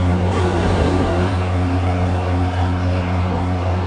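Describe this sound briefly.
Diesel locomotive of an MBTA commuter train idling at the platform, a steady low engine hum.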